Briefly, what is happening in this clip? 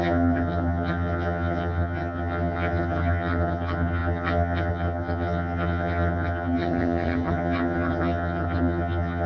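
Remote-controlled bait boat's electric drive motors and propellers running steadily with a constant hum, picked up by a camera on the hull. Water splashes and laps against the hull as it moves.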